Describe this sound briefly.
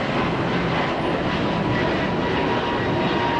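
Jet engines of an Airbus A321neo climbing out at takeoff power: a steady loud rush of jet noise with a thin whine that slowly falls in pitch as the airliner moves away.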